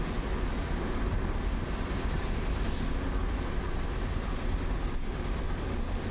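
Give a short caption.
Road noise heard inside a car driving on a wet highway in the rain: a steady rush of tyres on wet pavement along with engine and wind noise.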